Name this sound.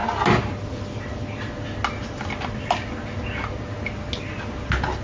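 ladle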